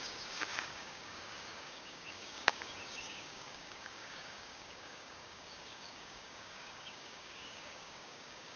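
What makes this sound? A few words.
birds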